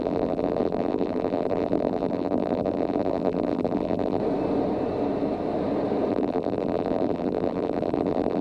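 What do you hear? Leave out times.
Steady cockpit drone of a TBM850 in flight on approach: its single Pratt & Whitney PT6A turboprop engine and propeller running at an even power setting, mixed with airflow noise over the cabin.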